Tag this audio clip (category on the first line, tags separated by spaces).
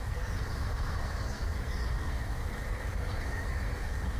Soundscapes > Nature
alice-holt-forest field-recording meadow natural-soundscape nature phenological-recording raspberry-pi soundscape